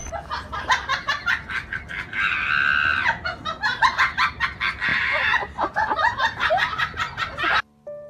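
A person laughing hard in quick repeated bursts, with a high squeal about two and a half seconds in. It cuts off abruptly near the end, where soft piano notes begin.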